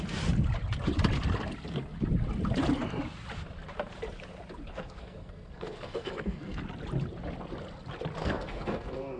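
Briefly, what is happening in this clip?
Wind buffeting the microphone and water lapping against a small aluminium boat's hull, with scattered small clicks and rustles from hands rigging a jig with a soft-plastic bait.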